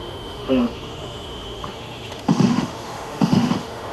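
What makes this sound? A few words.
generator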